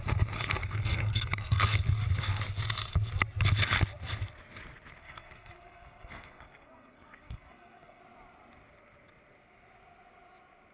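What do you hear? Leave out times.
Cloth rubbing and knocking against the camera's microphone.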